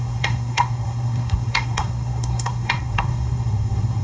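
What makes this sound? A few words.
button clicks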